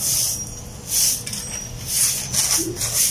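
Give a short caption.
Broom sweeping a bare concrete floor.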